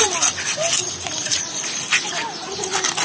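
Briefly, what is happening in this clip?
Rapid, repeated scraping strokes as small river fish are rubbed by hand against a wet stone slab, cleaning off their scales.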